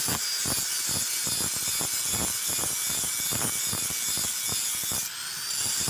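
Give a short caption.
Angle grinder grinding the edge of a steel knife blade made from an old bolo, the abrasive disc rasping against the metal. The motor whine sags and recovers in pitch again and again as the disc is pressed on and eased off.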